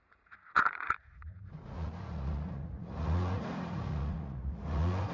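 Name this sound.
car engine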